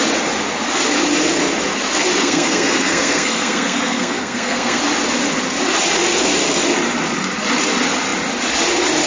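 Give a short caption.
Hard plastic wheels of a child's foot-pushed ride-on toy car rolling over a polished stone floor, a continuous rolling noise that swells and fades as the car is pushed along.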